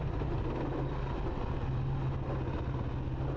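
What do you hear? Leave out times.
KTM enduro dirt bike engine running steadily as the bike is ridden through a concrete pipe culvert.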